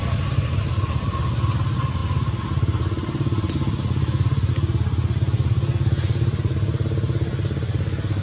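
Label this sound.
engine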